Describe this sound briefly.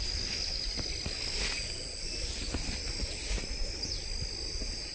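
Steady high-pitched insect chirring over the low, even rush of a muddy river running full after heavy rain, with a few faint clicks.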